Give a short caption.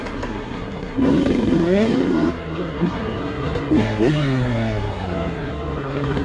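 Yamaha dirt bike engine revving as it is ridden.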